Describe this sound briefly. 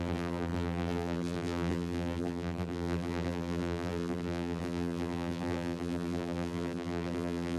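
Union Pacific freight train's cars rolling past close by: a steady rumble and clatter of steel wheels on rail.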